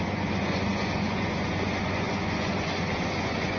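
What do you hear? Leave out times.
Mealworm separating machine running: its motor and shaking sieve screens give a steady mechanical hum and rattle.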